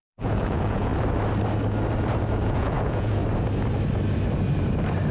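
Kawasaki Z900's inline-four engine running at steady revs on the move, heavily overlaid by wind noise buffeting the camera's microphone. The sound cuts out for a moment just after the start.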